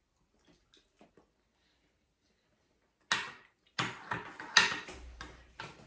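Metal serving spoon and knife clinking and scraping against ceramic plates as food is served. A few faint ticks at first, then a run of sharp clinks and scrapes from about three seconds in.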